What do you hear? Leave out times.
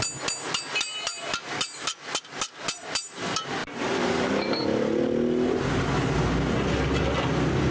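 Steel hammer striking a strip of sheet steel on a steel anvil block, shaping a patch for a holed motorcycle fuel tank.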